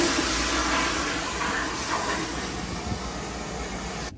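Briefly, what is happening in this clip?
Toilet flushing in a tiled restroom: a loud rush of water that slowly tails off.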